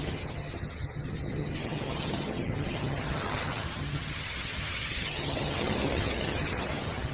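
Black Sea surf: small waves breaking and washing onto the shore, swelling and easing, with wind buffeting the microphone as a low rumble.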